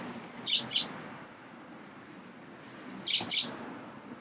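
A bird calling: a quick pair of short high chirps, given twice about two and a half seconds apart.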